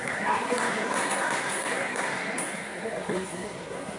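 Table tennis ball clicking off bats and table in a quick rally, about eight hits in the first two and a half seconds, then stopping. The clicks echo in a large hall, with voices in the background.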